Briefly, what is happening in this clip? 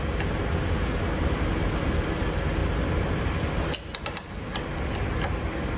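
Steady low rumble and hiss of background machinery noise, with scattered light metallic clicks from hand tools working screws on a circuit breaker's frame.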